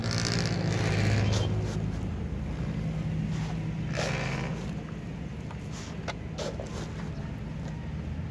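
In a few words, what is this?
soil scoop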